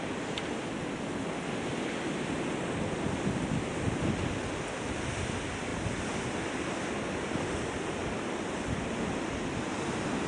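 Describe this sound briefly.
Wind buffeting the microphone over the steady wash of the sea.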